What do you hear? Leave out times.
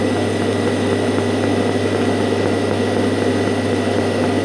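Pulsed DC TIG welding arc on an R-Tech TIG261 inverter welder, hissing steadily as a 4 mm stainless steel butt joint is fusion-welded without filler, over a steady low hum.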